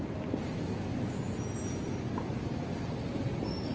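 Steady low rumble of outdoor background noise, even throughout with no distinct events.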